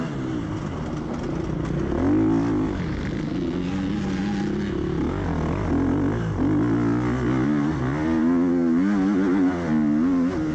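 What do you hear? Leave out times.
Enduro dirt bike engine, heard close up from on the bike, revving up and dropping back over and over as the rider opens and closes the throttle.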